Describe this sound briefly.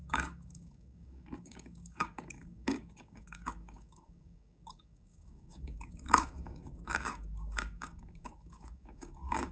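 Close-miked biting and chewing of chunks of edible chalk coated in wet chalk paste.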